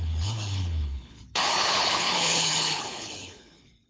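Electric reaction-wheel motors of a self-balancing cube whirring: a low hum for about the first second, then a sudden, louder whir with a falling pitch that lasts about two seconds and fades out near the end.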